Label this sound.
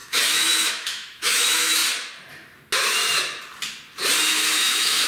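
cordless drill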